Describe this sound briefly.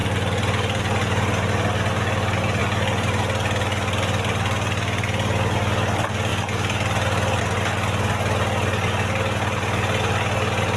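Engine of a mobile circular-saw mill running steadily while the circular saw rips a mahogany log lengthwise, with a high hissing cutting sound.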